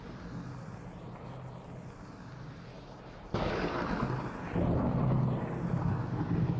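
Thunderstorm with steady rain: a low rolling rumble, then a sudden loud thunder crack about halfway through that rolls on into heavier rumbling. The mix is 8D audio, panning the storm around the listener's head.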